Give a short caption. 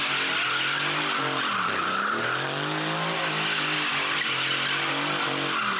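Sports car doing smoky donuts: the engine is held at high revs, dipping briefly a few times, while the rear tyres squeal continuously.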